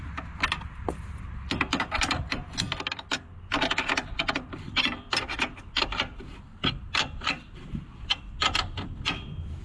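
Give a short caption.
Irregular metallic clicks and clinks of hand tools working the seat-mounting hardware on a garden tractor, some in quick runs, over a low steady hum.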